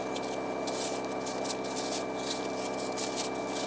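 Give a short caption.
A farm vehicle's engine running steadily while round hay bales are being put out.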